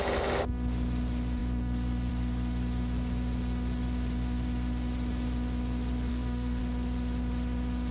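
Steady electrical mains hum with a faint hiss on the soundtrack. A louder rushing noise cuts off about half a second in.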